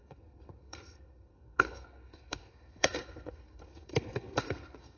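Pickleball rally: sharp pops of paddles striking the plastic ball and the ball bouncing on the hard court, the loudest about two seconds in, with a quicker run of lighter taps near the end.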